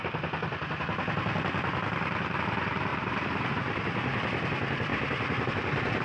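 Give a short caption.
Jumping-jack rammer compactor pounding gravel.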